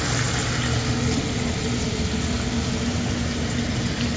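Oil bubbling and sizzling in a pot as battered fish pieces deep-fry, heard faintly and steadily, with a low steady hum underneath.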